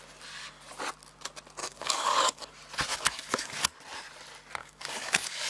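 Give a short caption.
Cardboard box being opened by hand: flaps and a corrugated insert scraping, with many sharp clicks and snaps.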